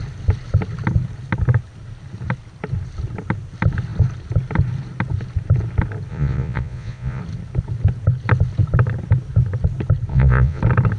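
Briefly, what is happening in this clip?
Plastic fishing kayak pushing through open-sea chop: water slapping and splashing against the hull in quick, irregular knocks over a steady low rumble.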